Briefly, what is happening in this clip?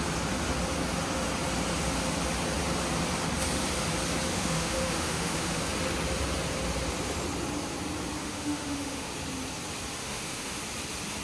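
Petit Accutrac 360-I touchless car wash spraying a car: a steady rush of high-pressure water jets over a constant machine hum.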